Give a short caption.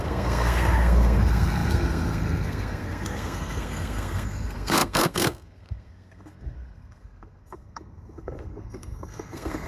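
Cordless drill-driver running T27 screws into a plastic air filter box lid, its clutch clicking in rapid bursts as the screws reach the set torque.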